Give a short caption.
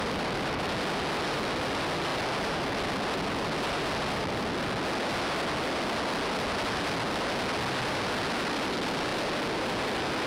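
Strong wind buffeting the camera's microphone: a loud, steady rush of noise.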